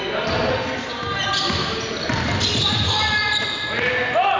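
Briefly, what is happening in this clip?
Basketball game in a gymnasium: a ball bouncing on a hardwood court amid players' indistinct voices and calls, echoing in the large hall.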